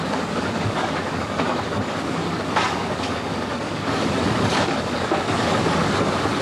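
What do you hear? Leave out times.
A train running along the track: a steady rumble with the wheels clicking over rail joints now and then.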